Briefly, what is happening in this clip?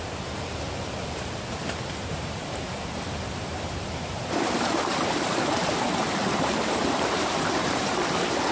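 Shallow rocky stream rushing over stones, a steady wash of water.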